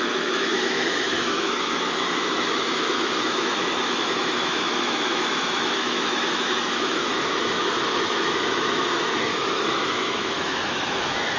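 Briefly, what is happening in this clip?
Handheld hairdryer running steadily on a strong setting, a constant rush of air with a faint steady hum and high whine, fitted with a makeshift taped cone on its nozzle.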